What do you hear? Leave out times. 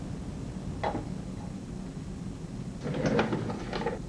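A few short household knocks and clacks over a low steady hum.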